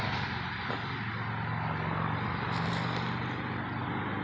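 A motor engine drones steadily at a distance over an even outdoor hiss.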